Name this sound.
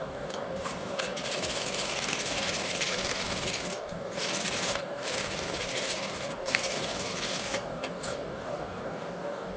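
cloth rubbing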